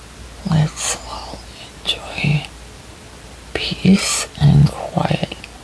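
A person's voice speaking softly, almost whispering, in three short phrases; the words are too faint to make out.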